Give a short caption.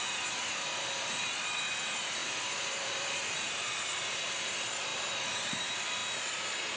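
BISSELL Crosswave wet/dry vacuum running steadily while it is pushed over a hard tile floor, sucking up dry kitty litter. Its motor gives a steady whine with a high tone, and the pitch rises and falls slightly now and then.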